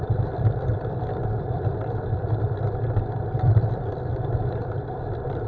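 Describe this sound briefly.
Steady wind buffeting and road rumble on a bicycle's handlebar-mounted camera microphone while riding along an asphalt road, a constant low rumble with no breaks.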